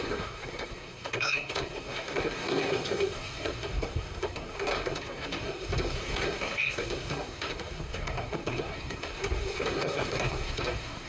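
Wooden wheel-and-shaft rig turned by a running bull, clattering with irregular wooden knocks, with two brief high squeaks, one about one and a half seconds in and another about seven seconds in.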